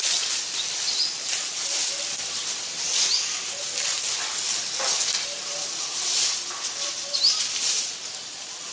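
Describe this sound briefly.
Dry fallen leaves crackling and rustling irregularly as macaques move and forage in the leaf litter.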